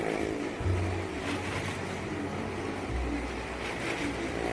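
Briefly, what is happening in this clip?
Motorcycle engine running and revving inside a wooden-walled well of death, with a few short surges of throttle.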